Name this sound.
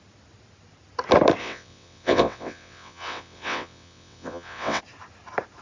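plastic packaging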